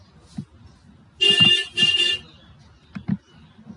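Two short horn-like beeps in quick succession, each about half a second long, starting a little under one and a half seconds in. Otherwise only faint low knocks.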